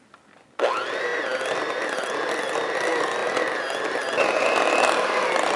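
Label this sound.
hand mixer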